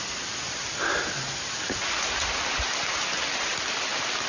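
Rain falling on wet rainforest foliage: a steady hiss with scattered drop ticks, getting denser from about two seconds in. There is a brief soft noise about a second in.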